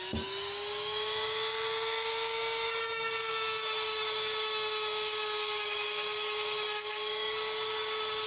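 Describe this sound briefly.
Dremel rotary tool with a small wire brush attachment running at high speed, scrubbing corrosion out of the roller channels of an aluminum golf cart CVT clutch sheave.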